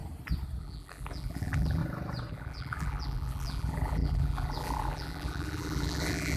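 A minivan drives past on a narrow lane, its engine and tyre noise swelling to the loudest point near the end. Earlier, high short falling chirps repeat about twice a second, over low wind rumble on the microphone.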